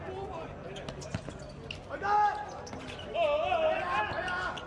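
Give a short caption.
Players and onlookers shouting and calling across a football match, with scattered thuds of the ball being kicked on a hard court.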